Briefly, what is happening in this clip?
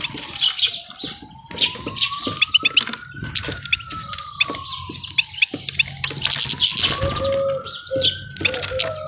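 Small wild birds chirping and twittering busily at a feeder, in short rapid calls with scattered clicks.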